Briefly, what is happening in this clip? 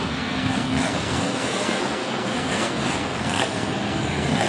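Monster truck's supercharged V8 engine running loud, revving up and down repeatedly as the truck accelerates and turns on a dirt arena floor, echoing in a stadium.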